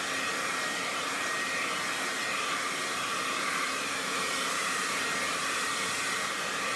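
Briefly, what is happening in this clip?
Handheld hair dryer running steadily, its air stream pushing wet acrylic paint across a canvas. A thin steady whine sits over the rush of air.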